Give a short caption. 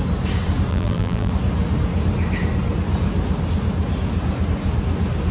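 Insects chirping.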